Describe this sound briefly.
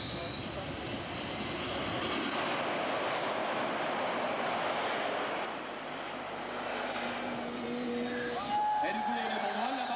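Engine of a small yellow ride-on kart running on a race track, mixed with voices from the crowd or a loudspeaker.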